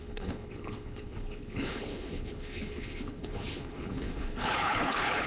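A man chewing a mouthful of roast chicken, with a noisy breath through the nose about four and a half seconds in, over a faint steady hum.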